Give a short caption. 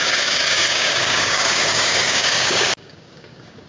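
Water poured into a hot kadai of fried onion-and-spice masala, sizzling loudly with a hiss of steam.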